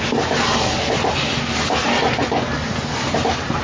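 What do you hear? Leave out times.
Wooden spatula stirring thick, sticky jujube pickle in a metal pan, with irregular scrapes and knocks against the pan over a soft sizzle.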